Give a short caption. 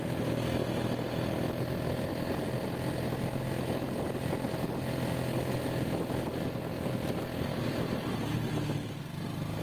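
Benelli Motobi 200 EVO's single-cylinder engine running under way, heard from the handlebars.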